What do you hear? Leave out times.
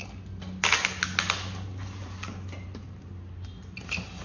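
Handling noises of unboxing: scattered clicks and knocks.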